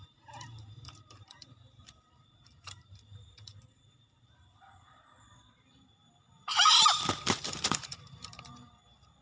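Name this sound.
junglefowl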